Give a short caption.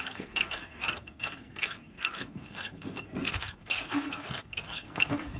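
Metal trowels and hand picks scraping and clinking against stony soil.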